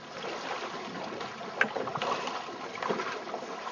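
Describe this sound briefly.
Water slapping and lapping against the hull of a small boat at sea, an irregular splashy wash.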